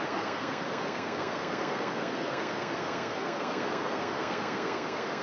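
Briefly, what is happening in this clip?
River water flowing in a steady, unbroken rush.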